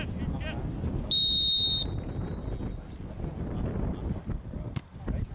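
A referee's whistle blown once, a single steady high note under a second long about a second in, over a low rumble of wind on the microphone.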